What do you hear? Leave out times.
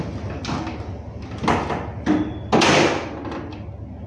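Plastic casing and hinged front panel of a split air-conditioner indoor unit being handled and lifted open.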